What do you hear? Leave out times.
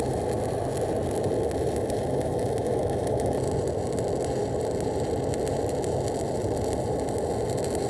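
Stick (SMAW) welding arc burning steadily as an overhead root pass is run on steel plate, a continuous crackling hiss without breaks.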